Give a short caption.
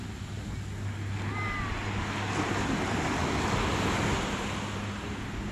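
Small waves breaking and washing up the sand.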